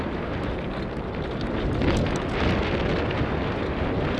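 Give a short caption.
Wind rushing over the camera's microphone and tyres rolling fast over a gravel track on a Merida mountain bike descending, with small knocks and rattles from the bike.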